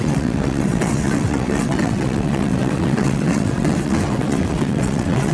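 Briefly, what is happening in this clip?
Freight train cars, tank cars and covered hoppers, rolling past: a steady rumble of steel wheels on rail, with clicks as the wheels cross rail joints.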